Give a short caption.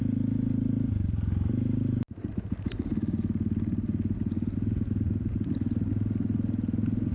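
Motorcycle engine running while riding, heard from on the bike.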